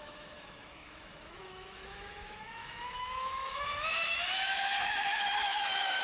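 RC speedboat making a full-throttle speed pass: a high-pitched motor-and-propeller whine that climbs in pitch and grows louder over about three seconds, holds at its loudest, then drops away sharply near the end.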